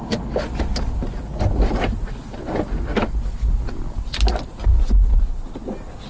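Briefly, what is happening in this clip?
Irregular clicks, knocks and low thumps of hands working bungee cords around a Jeep's roll bar while fastening a fabric roof sunshade.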